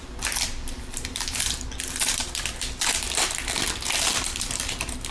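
A 2020 Panini Mosaic Football card pack's foil wrapper being handled and torn open by hand, crinkling in a run of quick, irregular crackles.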